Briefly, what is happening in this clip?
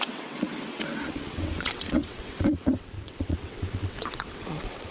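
Someone wading in a shallow, rocky creek: water sloshing around the legs.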